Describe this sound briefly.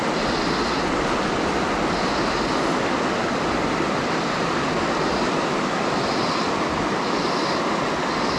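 Steady rush of river water flowing over a stony bed, with short high chirps now and then.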